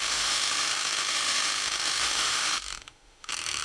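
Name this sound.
power drill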